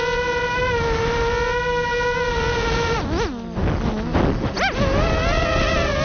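Vortex 250 Pro FPV racing quad's electric motors and propellers whining steadily, then dipping and sweeping sharply down and up twice around the middle as the throttle is cut and punched while the quad banks over.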